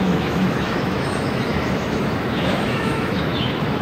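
Steady outdoor background noise with a few faint, brief bird chirps, mostly in the second half.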